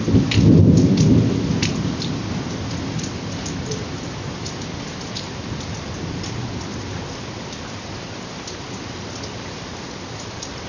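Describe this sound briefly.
Rain falling steadily.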